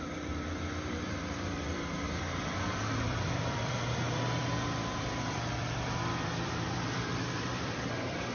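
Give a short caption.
Jeep Cherokee 4x4's engine running hard under load as it ploughs through a deep mud pit, tyres churning and throwing up mud and water.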